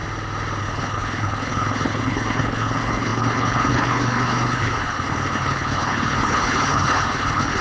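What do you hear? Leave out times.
Motorcycle engine pulling hard.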